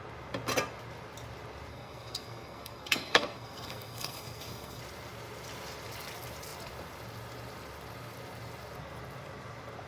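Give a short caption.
Chopsticks and small ceramic dishes clinking.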